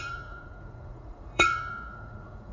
Sound effects > Objects / House appliances
High pitched metal impacts.